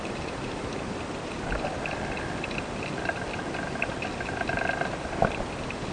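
Underwater ambience picked up by a diver's camera: a low steady hiss with scattered ticks and crackles, a faint whine through the middle, and one sharp click near the end.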